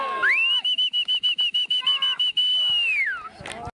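A whistle blown in one long, high, fluttering trill that slides up at the start and slides down near the end, over children's cheering voices.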